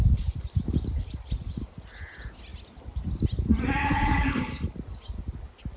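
A Zwartbles lamb bleats once, a single call of about a second a little past halfway, over a low, uneven rumble on the microphone.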